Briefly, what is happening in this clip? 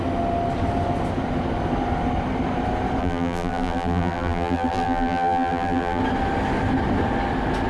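Inside a JR East E217-series train car.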